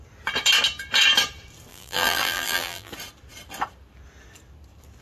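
Metal clanking and rattling of a steel jack stand being set and adjusted under a car, with a rougher scraping sound lasting about a second, roughly two seconds in, then a few light ticks.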